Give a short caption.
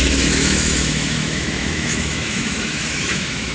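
Motor vehicles passing on a rain-wet road, engines rumbling and tyres hissing on the wet surface.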